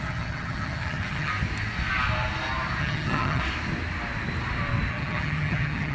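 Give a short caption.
City street ambience.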